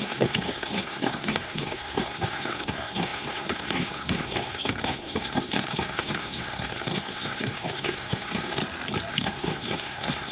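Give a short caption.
Tap water running into a stainless steel sink while a knife scrapes the scales off a pinfish, with a steady rush of water and many small sharp scraping clicks throughout.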